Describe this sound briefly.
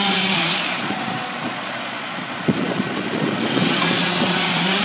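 Chainsaw running at high revs, its pitch sagging and recovering again and again as it bogs in the cut through logs. A few sharp knocks and cracks of wood from the log splitter come in between.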